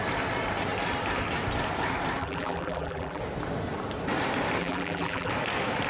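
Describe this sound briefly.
Badminton play in a sports hall.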